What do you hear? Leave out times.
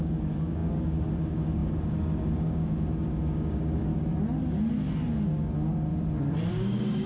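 In-car sound of a folk race car's engine.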